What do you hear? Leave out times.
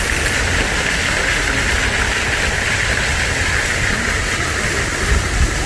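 Steady rushing of a small stream of water flowing between rocks, with a low rumble underneath.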